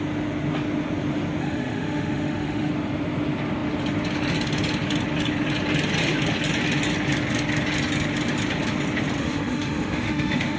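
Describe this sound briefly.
WAG-7 electric locomotive giving a steady low machinery hum over a noisy background.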